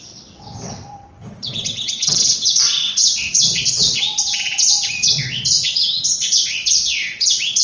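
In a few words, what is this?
songbird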